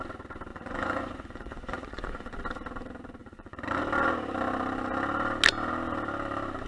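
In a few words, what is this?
motorcycle engine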